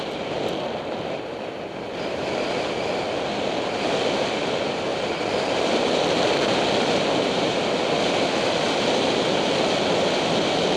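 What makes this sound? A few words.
wind noise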